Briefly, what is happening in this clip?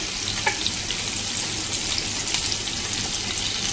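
Floured fish fillets frying in shallow oil in a pan: a steady sizzle with scattered small pops and crackles.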